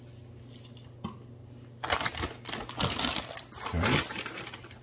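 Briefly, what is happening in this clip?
Metal utensil scraping and tapping as it spreads sauce on bread in a foil-lined pan, small scattered clicks.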